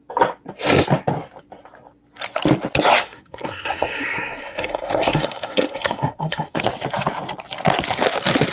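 Trading-card packaging, plastic wrap and foil pack wrappers, being crinkled and torn open by hand: a few short rustling tears, then steady crinkling from about three seconds in.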